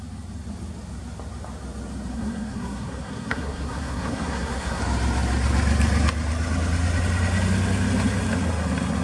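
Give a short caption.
A car's engine and tyres as it drives slowly past close by.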